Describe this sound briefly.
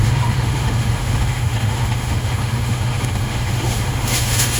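Pan of chicken soup simmering on a stove burner: a steady low rumble throughout.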